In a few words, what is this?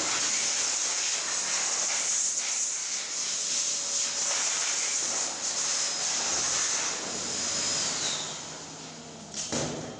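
blower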